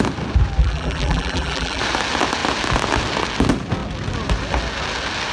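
Fireworks display: aerial shells bursting one after another in quick succession, with a continuous crackle between the bangs.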